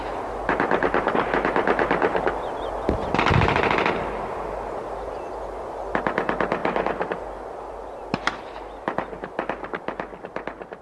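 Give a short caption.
Gunfire.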